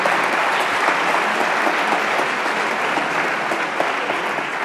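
Audience applauding steadily, dying down a little near the end.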